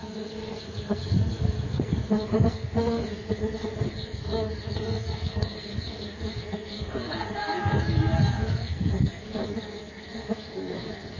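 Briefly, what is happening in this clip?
Tetragonula biroi stingless bees buzzing as they swarm around their wooden hive box, stirred up by the disturbance, over a steady background of insect chirping.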